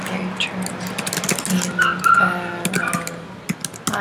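Computer keyboard typing: a run of quick, irregular keystrokes as a line of text is typed.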